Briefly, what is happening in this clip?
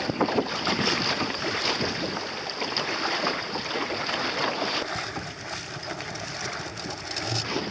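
Wind buffeting the microphone over water washing along the hull of a small sailing dinghy under way, an uneven rushing noise.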